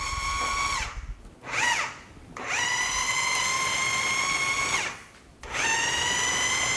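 Electric food processor pulsing a thick avocado pesto: the motor whines in four separate runs. Its pitch falls as it spins down between pulses and rises again as it restarts.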